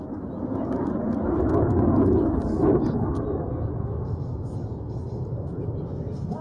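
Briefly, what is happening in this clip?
Piston engines of a formation of WWII propeller fighters flying past, including a twin-boom P-38 Lightning.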